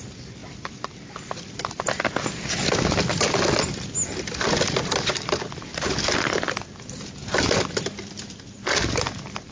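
Small tits fluttering their wings as they come and go at a plastic-bottle bird feeder, with scattered sharp taps and rustles and a few faint high peeps.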